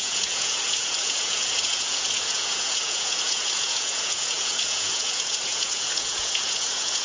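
Steady rain falling, an even hiss without breaks.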